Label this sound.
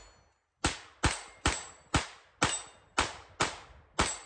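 pistol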